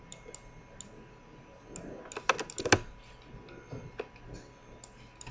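Computer keyboard keystrokes: scattered single taps, then a quick run of several keys about two seconds in, as code is edited and the program is built and run.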